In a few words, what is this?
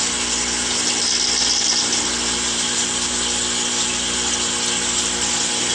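water pump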